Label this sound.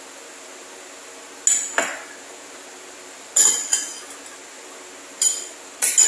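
spoon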